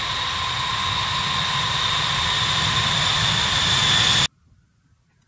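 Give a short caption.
B-52H Stratofortress's eight turbofan engines at takeoff power on the takeoff roll: a low rumble with steady high-pitched whines, slowly growing louder.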